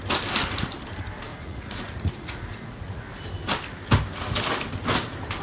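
A scattered series of light knocks and clicks, the loudest about three and a half seconds in, over a quiet background with no bird call.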